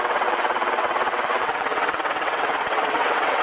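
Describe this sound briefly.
Aérospatiale AS 332 C1 Super Puma helicopter hovering close overhead: loud, steady turbine and rotor noise.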